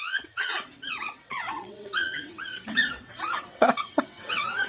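Pug puppy whining and yipping in a rapid series of short, high-pitched calls, about two to three a second.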